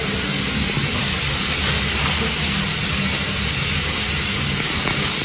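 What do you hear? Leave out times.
Water running steadily from a bathroom faucet into the sink: a faint, even hiss.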